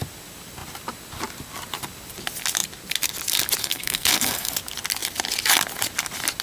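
Trading-card pack wrapper being torn open by hand and crinkling, starting about two and a half seconds in after a few faint clicks, with the loudest crackles in the second half.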